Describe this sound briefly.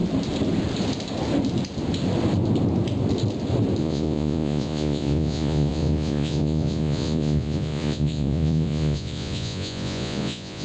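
Thunderstorm.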